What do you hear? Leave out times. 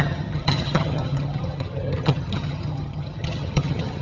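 Volleyball rally on an indoor hardwood court.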